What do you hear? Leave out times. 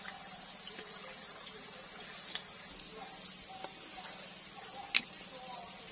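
Insects chirring steadily in a high, fast-pulsing drone.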